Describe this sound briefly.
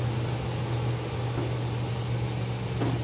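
Hyundai Kona engine idling steadily with its climate-control fan running, kept going by a remote starter's Stop&Go function.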